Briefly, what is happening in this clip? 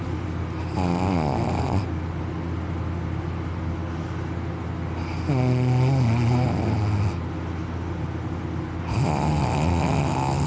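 A young man snoring loudly in deep sleep, open-mouthed and on his back, with his soft palate and uvula vibrating.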